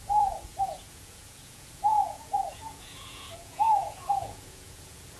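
A bird calling a two-note phrase three times, each phrase two short notes that rise and fall in pitch, coming about every two seconds.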